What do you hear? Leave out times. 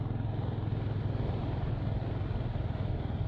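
Royal Enfield Hunter 350's single-cylinder engine running at a steady cruise, its hum holding an even pitch with no change in revs.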